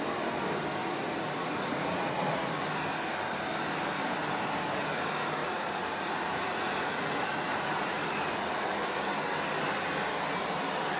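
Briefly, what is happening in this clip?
Miele Boost CX1 bagless canister vacuum running steadily with a faint steady whine, its Parquet Twister floor nozzle sweeping over tiles and sucking up crumbs.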